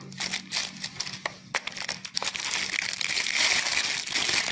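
Thin clear plastic packaging bags crinkling as they are handled: scattered crackles at first, turning into steadier crinkling from about halfway through.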